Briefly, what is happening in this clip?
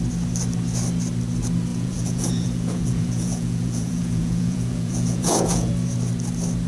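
Hands working slime close to the phone's microphone: scattered small clicks and crackles over a steady low hum. Three sharper clicks stand out.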